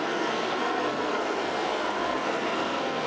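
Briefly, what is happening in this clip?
AV-8B Harrier's Rolls-Royce Pegasus turbofan running at hover power as the jet hovers: a loud, steady jet roar with a whine of several tones through it.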